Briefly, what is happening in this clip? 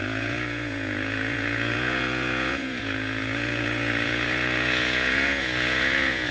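Single-cylinder four-stroke engine of a 2006 Yamaha Raptor 350 quad running under a changing throttle as it is ridden, its pitch rising and falling again and again.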